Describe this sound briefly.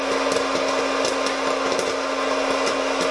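Hot-air popcorn machine running: a steady fan-motor hum and rush of hot air, with kernels popping and popped corn clicking as it is blown out of the chute into a glass bowl.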